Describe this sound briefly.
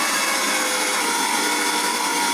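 Silvercrest SKM 650 A1 650 W stand mixer motor running steadily at speed 2, its dough hook turning through flour for a pizza dough.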